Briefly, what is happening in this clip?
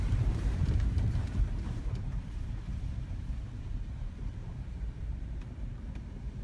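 Low, steady rumble of a pickup truck driving on a rough, wet dirt track, heard inside the cab.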